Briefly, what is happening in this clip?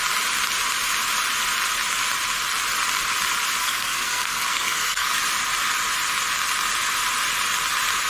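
Rain from a downpour falling in a steady, even hiss, with little low end.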